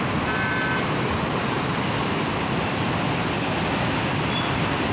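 Steady rushing of Krishna River water released through the open spillway gates of Srisailam Dam, with a brief high tone about half a second in.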